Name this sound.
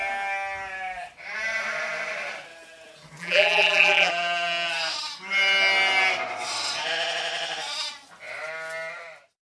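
goat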